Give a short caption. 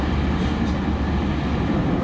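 Running noise inside a JR Central 315 series electric train travelling at speed: a steady rumble of wheels on rail with a low hum underneath.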